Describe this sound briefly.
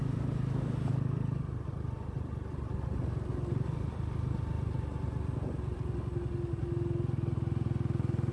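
Motorcycle engine running steadily while riding along a road.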